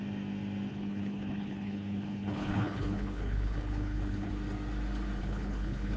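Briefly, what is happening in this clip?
AEG Lavamat front-loading washing machine running with a steady motor hum.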